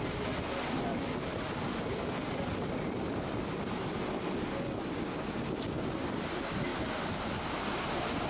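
Waves breaking and washing around the steel pilings of a pier in a rough sea, with wind buffeting the microphone; a steady low rumble runs underneath.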